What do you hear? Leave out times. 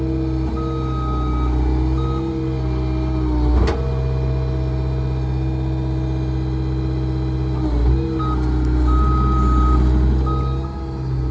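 Engine-driven hydraulic splitter running steadily while it splits a pine stump. Its engine note dips briefly under load a few times, with a high beeping tone coming and going and a few sharp cracks.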